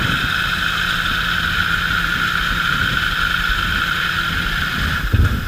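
Motorcycle engines idling as a steady low rumble with a steady higher hum above it, and one short louder thump about five and a half seconds in.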